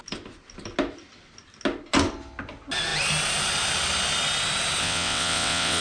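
A few knocks and clunks from the exhaust being worked loose, then from about three seconds in a cordless drill runs steadily with a high whine. It is boring into the aluminium end cap of a Honda CRF150R's stock muffler to drill out its rivets.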